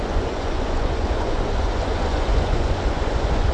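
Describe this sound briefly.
A shallow river riffle rushing over stones, with wind buffeting the microphone in a low rumble.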